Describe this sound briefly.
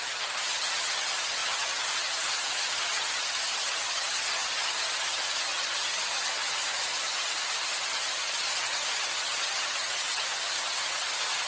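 Rain falling steadily: a dense, even hiss with no single drops standing out.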